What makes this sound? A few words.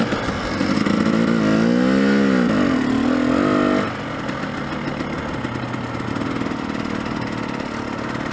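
dirt bike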